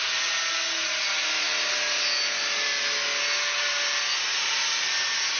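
Angle grinder grinding the steel frame of a Honda CB750: a steady, hissing grind over a faint motor whine that drifts a little in pitch.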